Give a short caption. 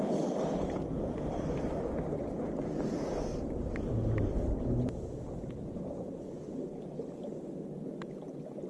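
Sea water washing among breakwater tetrapods.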